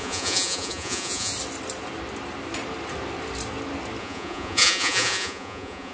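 Roasted chana dal, dry coconut pieces and peeled peanuts tipped by hand from a steel bowl into a steel mixer-grinder jar, the hard pieces rattling and clinking against the metal, with a louder rattle about five seconds in.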